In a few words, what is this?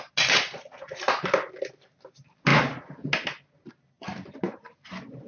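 card tin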